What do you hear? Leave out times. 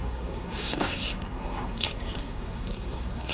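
Close-miked chewing and biting of a sauced charcoal-grilled chicken skewer: a steady run of small mouth clicks and smacks.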